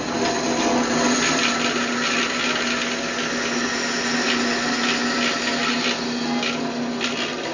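Bandsaw cutting wood: a steady motor hum under the hiss and rasp of the blade in the cut.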